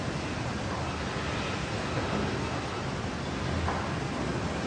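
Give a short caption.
Sawmill machinery running steadily: a dense, even noise with a faint thin whine and a few light knocks.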